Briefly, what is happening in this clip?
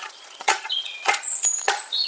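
Hand-forged T-shaped axe, wrought-iron body with a steel bit, hewing down the edge of an upright cleft ash plank.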